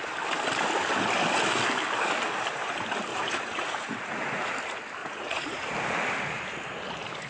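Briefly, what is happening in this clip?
Lake water splashing and lapping against a small boat, in uneven swells that rise and fade.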